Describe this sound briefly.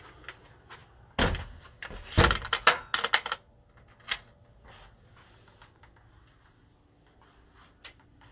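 A door being handled.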